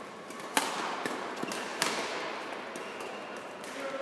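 Badminton rackets striking a shuttlecock during a rally: three sharp smacks, the first and loudest under a second in, another about two seconds in and one near the end, with fainter taps between, over a steady murmur of the hall.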